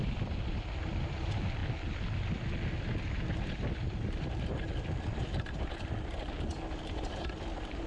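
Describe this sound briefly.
Mountain bike rolling downhill on a dirt trail, with heavy wind noise on the microphone over the rumble of tyres on loose ground and scattered sharp clicks and rattles from the bike.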